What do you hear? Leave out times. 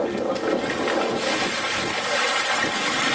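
Large yellowfin tuna thrashing and splashing against the boat's hull as it is gaffed.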